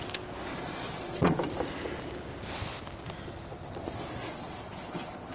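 A single sharp knock about one and a half seconds in, over faint rustling: the cut roe deer haunch being set down on a wooden table.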